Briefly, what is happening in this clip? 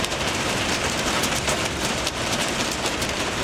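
Extremely heavy rain pelting a moving truck's roof and windshield, heard from inside the cab as a dense, steady patter of fine ticks over the low hum of the engine.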